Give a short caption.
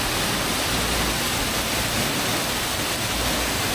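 Waterfall inside a cave, swollen with heavy rain, pouring into a rock pool.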